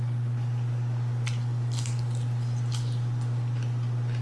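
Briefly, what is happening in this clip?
A steady low hum runs throughout, with a few faint clicks and crunches of someone eating a salad.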